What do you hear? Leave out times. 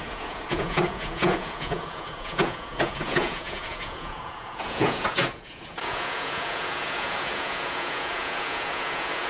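Water from a kitchen faucet sprayer running onto a two-stroke cylinder in a stainless steel sink while it is scrubbed.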